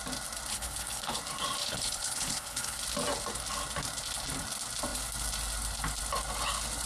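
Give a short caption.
Shiitake mushroom jeon, stuffed with seasoning, sizzling and crackling in oil in a frying pan on low heat.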